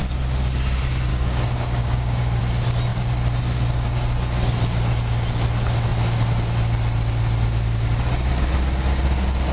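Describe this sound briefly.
Piper PA-28-161 Warrior's four-cylinder Lycoming engine and propeller droning steadily, heard from inside the cabin on final approach.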